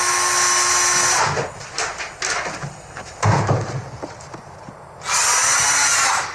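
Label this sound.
power drill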